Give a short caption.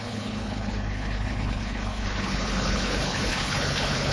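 A 2006 Kia Spectra's four-cylinder engine idling steadily just after starting.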